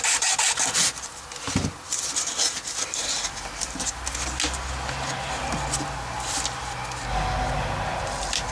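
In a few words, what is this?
saw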